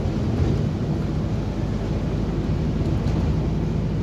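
Scania OmniCity double-decker bus under way, heard from inside the cabin: its diesel engine running together with road rumble, a steady low drone.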